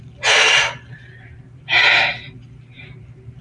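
A woman exhaling hard twice, about a second and a half apart, breathing with the effort of bicycle crunches.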